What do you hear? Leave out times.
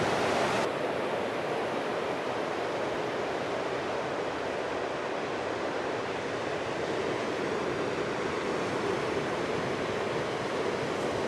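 Ocean surf.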